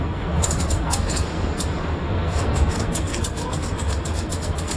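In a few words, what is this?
scissors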